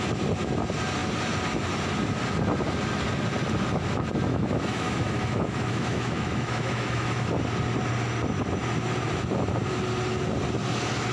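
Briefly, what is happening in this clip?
Large diesel engine of heavy loading machinery running steadily: a deep, even drone with a faint higher whine above it.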